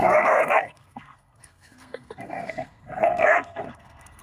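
Dogs barking while they play, in two bouts: one at the start and another about two and a half seconds in.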